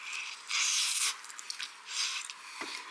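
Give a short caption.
Spoon clinking and scraping against a ceramic bowl while scooping fried rice.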